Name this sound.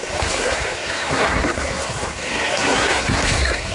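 lake waves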